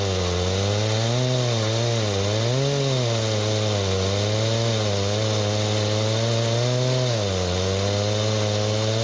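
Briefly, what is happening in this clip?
Chinese-clone Stihl MS660 two-stroke chainsaw with a 42-inch bar, mounted in a chainsaw mill, ripping a slab from a dense, dry red gum eucalyptus log.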